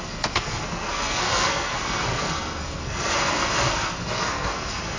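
Hurricane-force wind and driving rain blowing against a moving car, heard from inside as a steady rushing noise, with two sharp knocks close together about half a second in.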